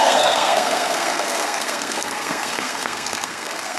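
A large audience applauding, loudest at the start and gradually dying away.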